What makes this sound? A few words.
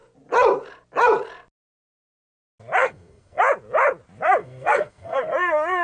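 dog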